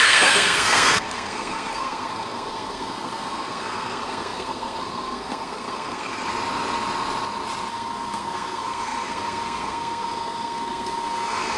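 A loud rushing noise cuts off abruptly about a second in, leaving a steady mechanical hum with a constant whine.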